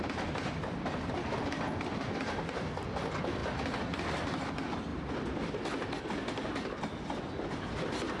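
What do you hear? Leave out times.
Freight train container cars rolling steadily past, a loud continuous rumble of wheels on rail with wheels clicking over the rail joints.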